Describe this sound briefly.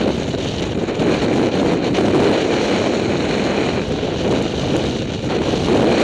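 Wind buffeting the camera's microphone as a skier runs downhill, a loud rushing noise over two long stretches, dropping to a quieter, gustier hiss in the pause between them.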